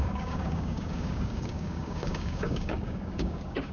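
Boat's outboard motor idling steadily, with a few scattered clicks and knocks and one sharp knock near the end.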